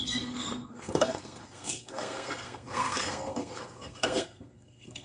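A metal ladle scrapes and knocks against the bottom and sides of an aluminium pot in irregular strokes, stirring thick milk and rice for payesh so it does not stick or form a skin. The strokes grow sparse and quiet near the end.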